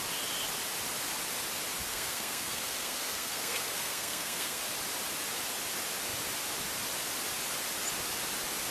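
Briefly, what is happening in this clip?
Steady, even hiss of noise that does not change, with no clear events in it.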